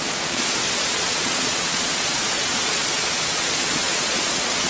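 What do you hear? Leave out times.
Water-jet cutting machine's high-pressure jet hissing steadily.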